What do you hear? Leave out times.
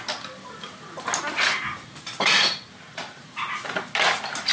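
Old pine boards clattering and scraping against one another as they are pulled one at a time from a loose pile: a string of irregular wooden knocks and scrapes.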